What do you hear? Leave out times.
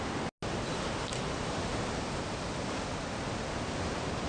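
Nevada Fall's white water rushing over the granite brink in a steady, loud, dense rush of noise.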